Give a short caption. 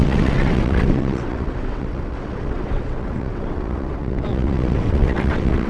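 Wind rushing over the camera's microphone in flight on a tandem paraglider: a loud, low, rough rumble that swells and eases in gusts.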